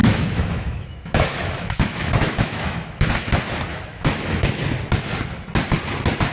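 A ragged volley of black-powder muzzle-loading guns: about twenty sharp shots fired in quick, irregular succession, each with a short echo. The shots thin out near the end.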